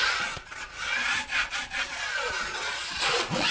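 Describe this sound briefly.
A 6-inch steel drywall knife scraping over hardened Durabond setting compound on taped drywall seams, in a long run of uneven strokes. It is knocking the ridges and tool marks off the bed coat so the first coat goes on smooth.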